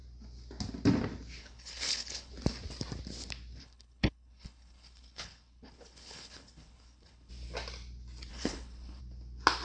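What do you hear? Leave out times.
Unboxing handling noise: packaging crinkling and rustling, with scattered clicks and knocks.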